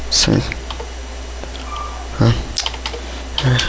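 Computer keyboard being typed on: a handful of separate keystrokes with gaps between them, over a steady low hum.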